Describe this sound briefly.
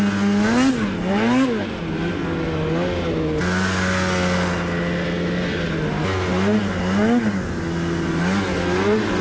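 Polaris 850 Patriot two-stroke twin in a 2022 Khaos snowmobile, breathing through a Sled Shed Cooker Thing silencer, running under way through snow.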